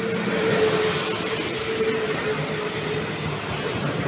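Regional passenger multiple-unit train running past close by, with a steady rush of wheels and running gear on the rails. A humming tone sinks slightly in pitch, and a high whine falls away about a second in.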